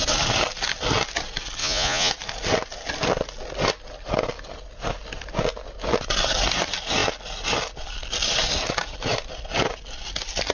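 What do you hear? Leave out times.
Crushed ice being bitten and chewed close to a clip-on microphone: dense, continuous crunching and crackling.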